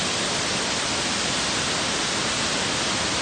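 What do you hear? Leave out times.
Kegon Falls and the rocky rapids below it: a steady, even rush of falling and tumbling water.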